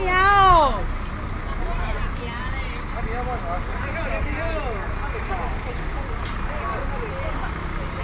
湯圍溝溫泉公園, Jiaosi Township - Hot Springs Park
walking in the Hot Springs Park
Sony PCM D50+ Soundman OKM II
21 July 2014, 19:25